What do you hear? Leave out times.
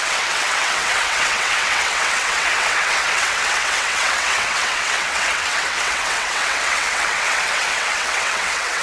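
Audience applauding steadily.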